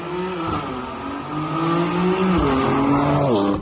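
BMW M4's twin-turbo straight-six, with a catless downpipe, accelerating hard past on a flyby. The engine note climbs, drops suddenly about two and a half seconds in as it shifts up, then climbs again. It is loudest near the end, falls in pitch as the car goes by, and cuts off suddenly.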